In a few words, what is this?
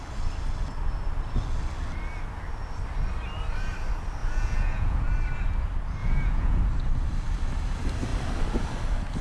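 ducted fan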